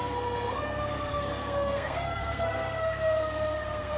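Fire truck siren sounding a single low tone that slowly sinks in pitch, steps up twice and sinks again.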